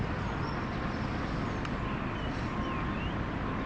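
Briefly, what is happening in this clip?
Irish Rail 22000 Class diesel multiple unit running away into the distance, a steady low rumble.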